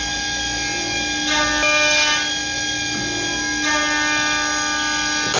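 Steady electric buzz with many overtones, its tone shifting a couple of times, then cut off by a sharp click about five and a half seconds in.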